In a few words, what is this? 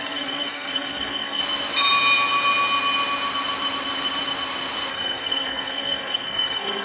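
altar bell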